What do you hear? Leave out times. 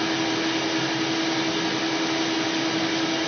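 Steady cockpit noise of a Cessna Citation Excel business jet as it taxis: an even drone of engines and air-conditioning with one constant tone running through it.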